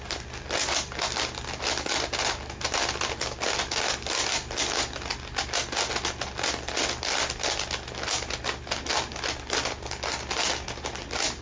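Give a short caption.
Meffert's 4x4 puzzle cube being turned quickly by hand: irregular runs of plastic clicks and clacks as its layers snap round, with short pauses between runs.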